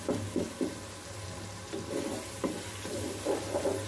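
A wooden spatula stirring and scraping masala frying in oil in an aluminium pressure cooker, the masala sizzling underneath. Several sharp knocks of the spatula against the pot, three of them in the first second and one more a little past the middle.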